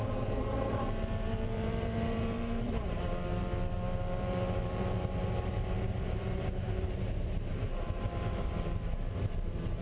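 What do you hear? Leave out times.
Mazda Miata race car's four-cylinder engine pulling hard, heard from inside the stripped, caged cabin with road and wind noise.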